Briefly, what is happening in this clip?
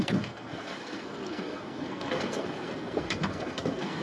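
Wind and water noise around a small open boat, with a few sharp knocks and clicks.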